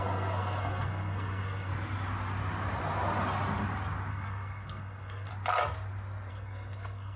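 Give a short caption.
Metal tools being handled at a truck's rear brake caliper as a piston compressor tool is set against the dual-piston caliper.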